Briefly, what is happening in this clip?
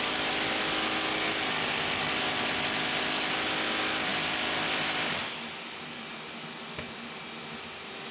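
A shop vacuum runs steadily while an SDS Plus hammer drill with a half-inch carbide concrete bit bores into the concrete floor slab.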